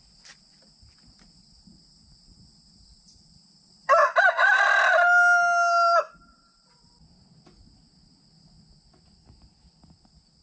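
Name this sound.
rooster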